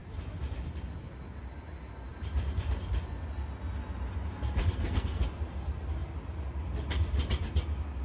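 Alstom Citadis light rail tram passing close at street level: a low rumble from its running gear that grows louder about two seconds in, broken by three clusters of sharp clacks from the wheels on the rails.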